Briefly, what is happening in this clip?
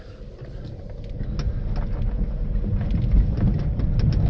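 Car driving on a gravel road, heard from inside the cabin.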